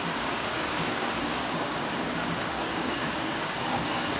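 Model trains running on a toy railroad layout, a steady whirring of small electric motors and wheels on track.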